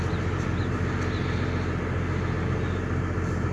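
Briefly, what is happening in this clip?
2004 Chevrolet Trailblazer idling, heard at its tailpipe: a steady low exhaust drone that holds even throughout.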